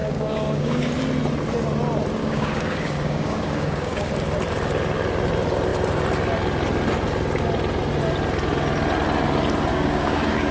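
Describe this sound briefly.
Outboard motors of small boats running steadily, a continuous engine hum with wind and water noise underneath.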